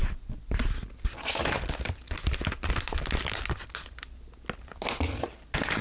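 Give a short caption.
Plastic packaging crinkling and rustling as it is handled and opened by hand: a bag of nail-drill sanding bands and plastic bit cases.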